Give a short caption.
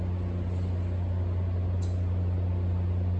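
Amtrak Downeaster diesel locomotive idling at the platform, a loud, steady low hum with no change in pitch.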